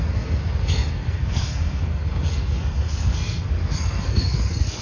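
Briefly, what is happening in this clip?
Freight train cars rolling past with a low rumble and repeated high-pitched wheel squeal.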